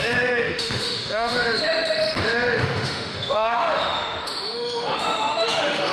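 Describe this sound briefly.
Basketball game sounds: sneakers squeaking on the court in a run of short rising-and-falling chirps, and the ball bouncing off the floor in sharp thuds, echoing in the hall.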